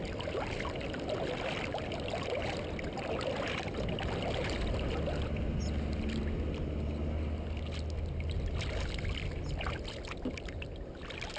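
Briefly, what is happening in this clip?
Kayak paddling on calm water: paddle blades dipping and splashing, water rushing along the hull, with small knocks and drips.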